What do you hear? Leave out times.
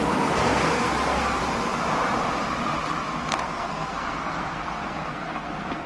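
Alstom Coradia Liner regional train passing close at speed.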